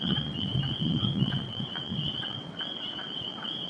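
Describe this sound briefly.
Spring peepers calling in a dense chorus, many short high peeps overlapping into a steady shrill band.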